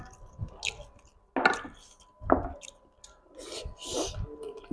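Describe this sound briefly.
Close-miked chewing of curried chicken eaten by hand: wet smacks and clicks of mouth, lips and fingers in irregular clusters.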